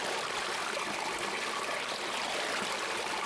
Sound effects > Natural elements and explosions
Sound of a New Hampshire river flowing
stream, brook, river, water